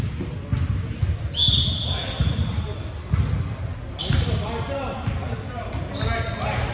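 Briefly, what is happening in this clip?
A basketball being dribbled on a hardwood gym floor, with repeated thumps, short high sneaker squeaks and indistinct players' shouts echoing in a large hall.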